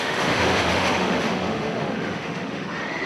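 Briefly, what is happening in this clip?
Loud roller coaster train running on its track, with a steady low rumble and a few brief high wheel squeals.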